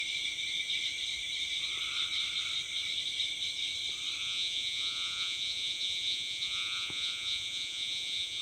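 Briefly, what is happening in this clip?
Evening insect chorus, a steady high-pitched trilling.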